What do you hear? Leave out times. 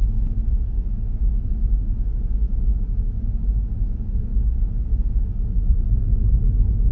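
Car driving, with a steady low rumble of engine and road noise.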